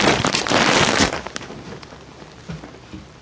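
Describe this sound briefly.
Handling noise on a phone's microphone as the phone is picked up and moved.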